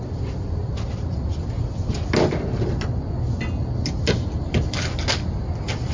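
Scattered clicks and knocks of tools and parts being handled during engine work, with one louder knock about two seconds in.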